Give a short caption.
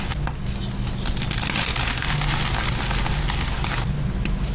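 Blocks of gym chalk crushed and crumbled in bare hands.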